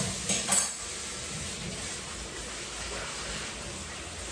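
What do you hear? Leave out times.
Pots and utensils knock and clatter a few times, and a steady hiss sets in with the first knock and carries on.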